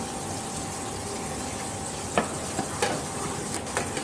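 Hot oil sizzling steadily in an aluminium pot around freshly added Kashmiri red chili powder and whole spices, with a few light clicks in the second half.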